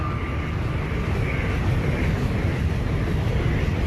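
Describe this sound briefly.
Amtrak electric passenger train passing close at speed.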